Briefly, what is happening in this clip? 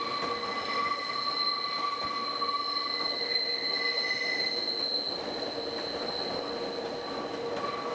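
Nankai Koya Line train running on its steep, sharply curved mountain section: a steady rumble of wheels on rail, with a high wheel squeal on the curves that fades in and out.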